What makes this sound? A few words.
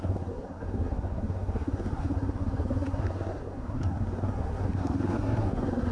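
motorcycle engine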